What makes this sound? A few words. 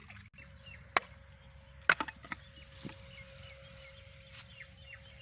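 bricks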